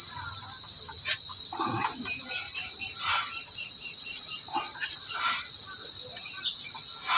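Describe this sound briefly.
A steady, high-pitched insect chorus, with scattered light clicks and knocks of bamboo sticks being handled and fitted together.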